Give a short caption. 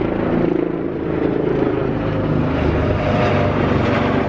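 Church bells ringing from a clock-tower steeple.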